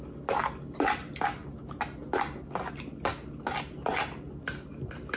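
A person chewing a mouthful of noodles with mouth smacks: a run of short, sharp clicks, irregular, about two or three a second.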